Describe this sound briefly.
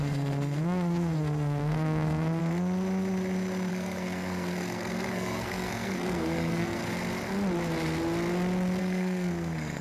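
Quadcopter's four A2212 1000Kv brushless motors driving 10x4.5 propellers, heard from a camera fixed directly to the frame: a loud, continuous prop hum whose pitch rises and falls as the motors change speed in flight.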